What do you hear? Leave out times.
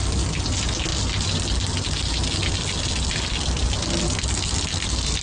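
Stiff white deck brush on a pole scrubbing a soapy non-skid boat deck in quick back-and-forth strokes; later water from a hose runs and splashes onto the deck.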